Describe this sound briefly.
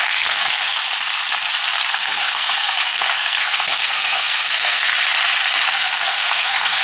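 Chopped pork frying in a wok, with a steady sizzle.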